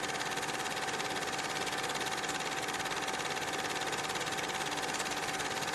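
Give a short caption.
Film projector running: a steady mechanical whirr with a faint constant whine.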